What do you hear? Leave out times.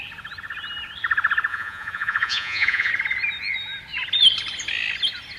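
Several small birds chirping and singing almost without pause, a dense mix of quick rising and falling whistles and buzzy trills.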